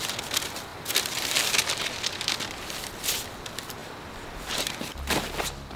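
A brown paper bag crinkling and banknotes rustling as cash is counted out of it, in irregular bursts. A low steady drone comes in about four and a half seconds in.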